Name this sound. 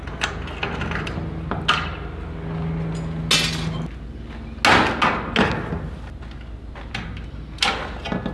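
tin snips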